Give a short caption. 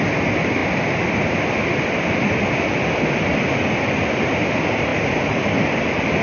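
Steady rush of a swollen mountain river in flood, fast muddy water pouring over boulders and gravel.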